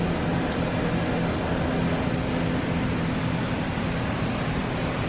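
Airport apron passenger bus under way, heard from inside the cabin: a steady engine drone and rumble, with a faint steady high whine above it.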